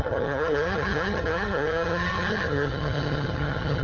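A 125 cc motocross bike's engine, ridden over a dirt track, revving up and down in quick repeated surges with each throttle change and shift. Its pitch drops about three seconds in, then climbs again near the end. A low rumble of wind buffets the bike-mounted microphone throughout.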